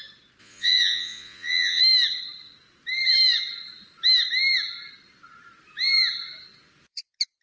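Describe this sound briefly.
Eurasian sparrowhawk calling: fast chattering runs of sharp, high notes alternating with single drawn-out calls, separated by short pauses.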